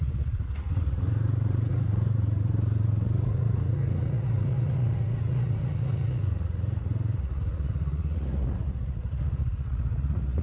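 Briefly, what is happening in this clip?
2021 Honda CB500X's 471 cc parallel-twin engine pulling the bike up a dirt hill climb. The note is steady and loud, easing off briefly a few times as the throttle is closed and reopened.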